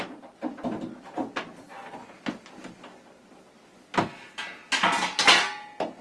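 Handling noises as a power cord is plugged in and moved about: scattered clicks and knocks, a sharper knock about three and a half seconds in, then a second or so of scraping rustle.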